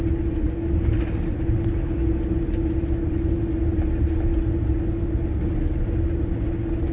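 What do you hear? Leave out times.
Airliner cabin noise during taxi: the jet engines' steady hum over a low rumble from the rolling aircraft, with a few soft knocks scattered through it.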